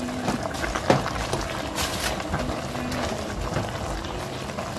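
Pot of collard greens simmering, with a steady bubbling hiss as the greens are stirred with a plastic spoon; a sharp click about a second in and another near two seconds.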